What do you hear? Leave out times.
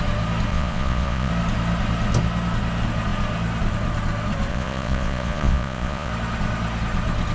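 A glove box door clicks shut.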